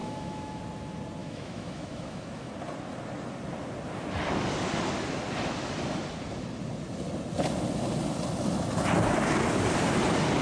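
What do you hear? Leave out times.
Ocean surf.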